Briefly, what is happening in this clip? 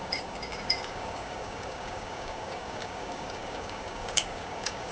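A cat eating from a ceramic food bowl.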